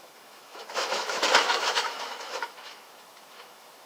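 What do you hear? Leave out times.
A person jumping off a plastic toy table and landing on a backyard trampoline.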